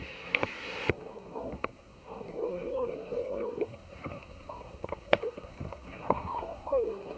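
Patterdale terrier pup whining in long, wavering drawn-out tones while working a brush pile after quarry, with sharp snaps and cracks of dry sticks scattered through it.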